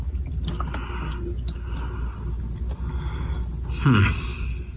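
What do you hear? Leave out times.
Engine oil trickling faintly from a Chevy 350's oil pan into a drain pan; the oil is thin and watery and smells of gasoline.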